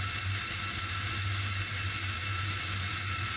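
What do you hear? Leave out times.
Steady rush of airflow and jet engine noise under a large airliner on final approach with its landing gear down.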